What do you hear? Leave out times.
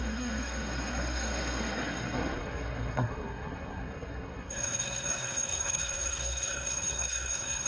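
Street traffic rumbling low.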